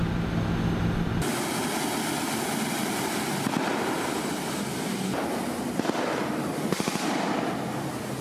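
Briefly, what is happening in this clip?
Sustained machine-gun fire from boat-mounted guns, including M134 minigun fire.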